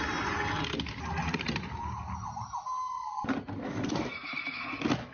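Toy ambulance rolling down a wooden board with a rumble, and a siren wails briefly in the middle. After that, plastic toy ambulances knock and clatter against each other in a cardboard box.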